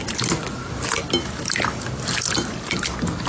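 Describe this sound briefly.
Slime being squeezed and pressed by hand, with irregular wet crackling pops and clicks.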